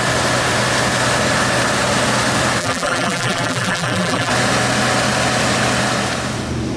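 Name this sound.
combine harvester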